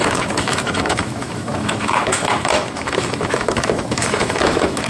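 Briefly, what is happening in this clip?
Cardboard advent calendar box being opened by hand: crinkling and rustling packaging with scattered sharp clicks and crackles, bunched into a few handling bursts.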